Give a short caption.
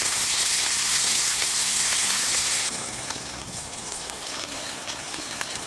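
Oil sizzling loudly in a wide pan as small whole fish fry over a wood fire, a dense hiss with fine crackles.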